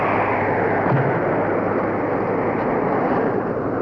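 Steady wind of a snowstorm, with one sharp thud about a second in.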